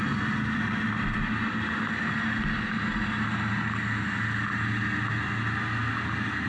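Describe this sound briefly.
Underwater recording: a steady low drone over a muffled wash, with scattered faint clicks.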